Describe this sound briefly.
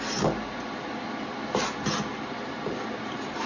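Chinese cleaver slicing raw chicken breast on a wooden cutting board.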